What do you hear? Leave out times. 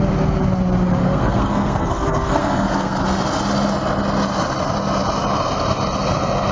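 Silage harvesting machinery running steadily: a Claas Jaguar self-propelled forage harvester chopping grass and blowing it into a trailer pulled alongside by a tractor.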